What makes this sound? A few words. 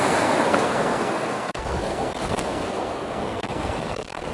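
ocean waves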